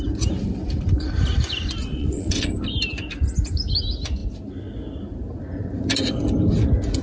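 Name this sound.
birds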